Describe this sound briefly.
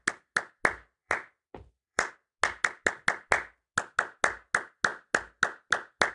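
Hand claps tapping out a written rhythm in 3/4 time, mixing quarters, eighths, triplets and sixteenths, with a few short gaps for rests, over a steady bass drum beat marking the pulse.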